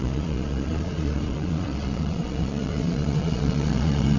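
A steady low machine hum with a faint rumble, growing slightly louder toward the end.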